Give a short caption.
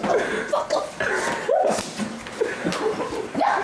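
Young men shouting and laughing wordlessly while play-wrestling, with scattered slaps and thumps of bodies against the couch and floor.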